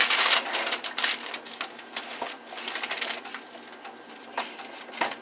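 Small rolling pin rolling out dough over a floured paper-covered counter: irregular scraping and paper rustling, strongest in the first second.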